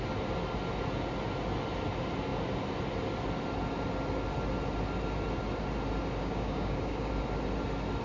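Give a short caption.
Steady cabin noise of an Airbus A320-family airliner in flight: an even rush of engine and airflow noise with a constant low hum and a few faint steady tones, unchanging throughout.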